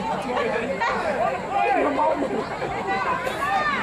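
Several voices chattering and calling out across a football field, higher-pitched and more distant than a close narrator.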